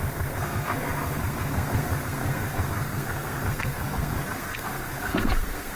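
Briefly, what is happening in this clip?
A small boat engine running at a steady idle, a low throb of quick, even pulses.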